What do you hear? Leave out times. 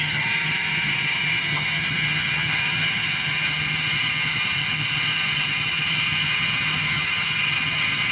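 Electric blender motor blending a full jar of banana milkshake.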